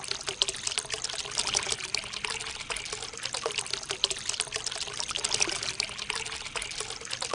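Water trickling steadily from a homemade tabletop fountain's spout into its gravel-lined basin, with many small droplet splashes.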